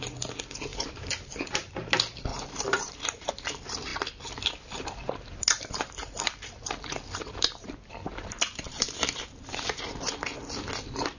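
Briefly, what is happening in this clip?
Close-miked eating of cooked tiger prawns: shells cracking and crackling as they are peeled and bitten, with wet chewing, in a dense run of irregular crunches.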